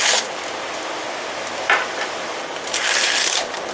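Plastic bubble-wrap packaging rustling as it is handled and pulled from a small cardboard box, in three short bursts: one at the start, a brief one about two seconds in, and a longer one near the end.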